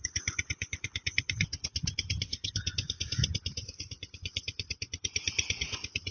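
A small engine running steadily, a rapid even thudding, with the crackle of a stiff woven plastic tarpaulin being shaken out and spread.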